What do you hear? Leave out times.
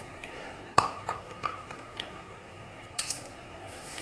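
Granulated sugar poured from a cup into thick mango pulp in a non-stick pan, faint, with a few light clicks and knocks.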